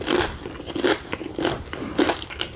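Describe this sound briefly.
Biting and chewing crispy deep-fried snacks (gorengan: battered tofu and vegetable fritters), a dense, irregular run of crisp crunches with chewing between them.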